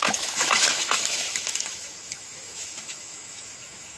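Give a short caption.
Dry twigs and brush cracking and snapping in two irregular bursts of sharp cracks.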